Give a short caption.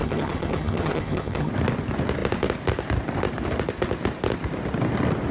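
Fireworks display: aerial shells bursting in rapid, continual bangs and crackles.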